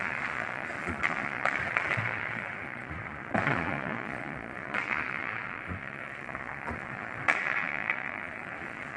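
Hockey skates scraping and carving on rink ice, with sharp clacks of sticks and puck several times. The loudest clacks come about a third of the way in and again towards the end.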